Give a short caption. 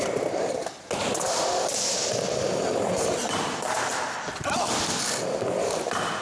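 Skateboard wheels rolling over wooden ramps and concrete, broken by many sharp clacks and thuds as the board pops and lands, and a truck grinding along a ledge, with a few short high squeaks.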